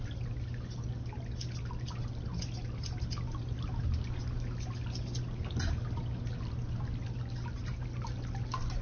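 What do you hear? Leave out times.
Water dripping and trickling steadily over a low hum, with scattered sharp clicks.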